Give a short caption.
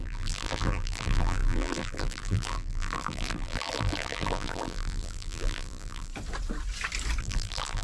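Sea water sloshing and splashing against the hull and outrigger floats of a small outrigger fishing boat, uneven throughout, with sharper splashes and knocks now and then.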